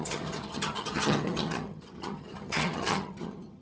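Thin wire and chicken wire rattling and scraping against a galvanized sheet-metal duct as they are handled: quick runs of small metallic clicks and scrapes, thinning out toward the end.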